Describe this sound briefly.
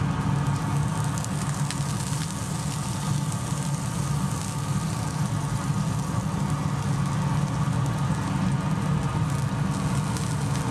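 Pancake batter frying in oil on a flat-top griddle, a steady sizzle over a constant low hum.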